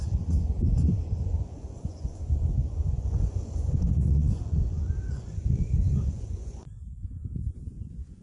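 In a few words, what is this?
wind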